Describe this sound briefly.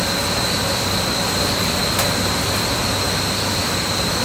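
Steady machine drone in a pig barn: a constant low hum under a thin high whine, unchanging throughout.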